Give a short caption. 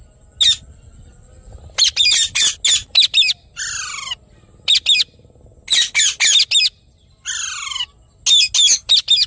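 Indian ringneck parrots calling: repeated shrill squawks in short bouts, mixed with calls that slide steeply down in pitch.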